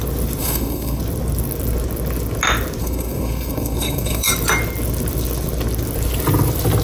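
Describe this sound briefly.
Soup simmering in a stainless steel pot under a steady low background noise, with occasional sharp clinks of metal utensils against the pot.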